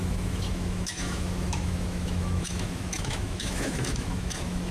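Metal spatula scraping and clicking against a large iron kadai while stirring fried flour sticks coated in jaggery syrup: irregular sharp clicks and scrapes over a steady low hum.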